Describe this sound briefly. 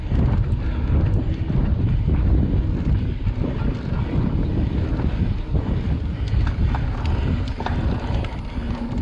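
Wind buffeting the microphone of a handlebar-mounted camera on a mountain bike ridden down a dirt trail, over a steady low rumble of tyres on the ground with frequent small knocks and rattles from bumps.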